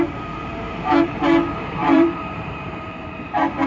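Horn of a railroad work-train machine sounding a series of short toots: one at the start, three more from about a second in, and two quick ones near the end, over the steady running noise of the passing machine.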